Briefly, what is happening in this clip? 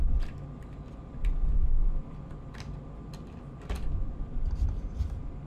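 Computer keyboard keys clicking in scattered, irregular strokes, with a few dull low thumps among them.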